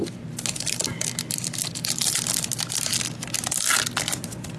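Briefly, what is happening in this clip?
Foil wrapper of an Upper Deck hockey card pack being crinkled and torn open by hand.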